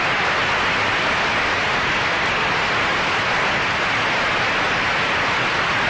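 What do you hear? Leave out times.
Audience applauding steadily, a dense, even clapping with no single claps standing out.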